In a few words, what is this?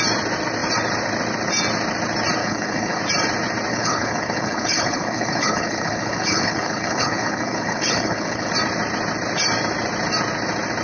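crossing bell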